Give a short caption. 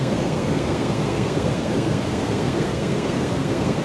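A shallow creek running over rocks and stones: a steady, even rushing of water.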